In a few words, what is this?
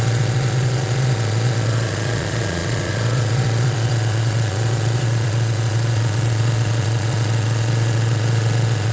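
car engine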